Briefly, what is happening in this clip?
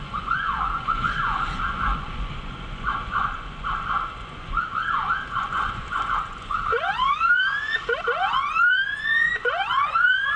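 Emergency siren sounding in bursts of short, quick yelps.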